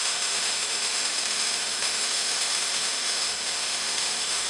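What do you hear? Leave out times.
Longitudinal seam welding machine for water heater tanks at work: a steady, even hiss with a faint low hum under it.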